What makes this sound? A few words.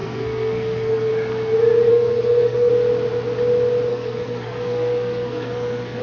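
tone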